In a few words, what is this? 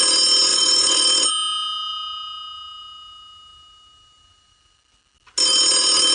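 telephone bell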